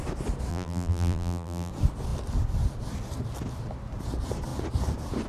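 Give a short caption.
Small paint roller rolling wet gloss paint over a fiberglass canoe hull, a rubbing sound repeated with each back-and-forth stroke.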